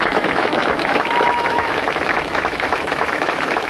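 Audience applauding: many hands clapping steadily and unevenly.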